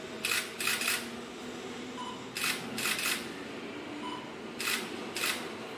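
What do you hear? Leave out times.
A 205 series electric train passing slowly, its wheels clicking over a rail joint in pairs and groups of four (one click per axle) over a steady rolling noise.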